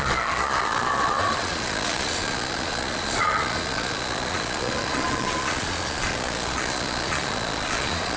soundscapes of the rainy season...
Lusaka Province, Zambia, 9 December 2018, ~18:00